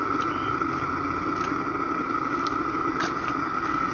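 Homemade gas-fired furnace burner running steadily, with a few light clicks.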